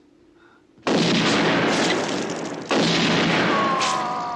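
Two long, loud bursts of film gunfire, starting about a second in and again about three seconds in, each echoing out. Near the end a drawn-out pitched sound falls slowly in pitch.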